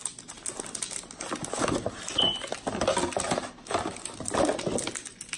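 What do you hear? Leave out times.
Handling noise from a cardboard camera box and its packaging as the camera is pulled out: irregular rustles and light knocks.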